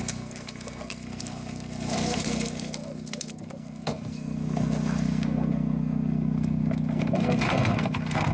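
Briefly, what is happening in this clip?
Live carp thrashing and splashing in a landing net and plastic crate, with water sloshing.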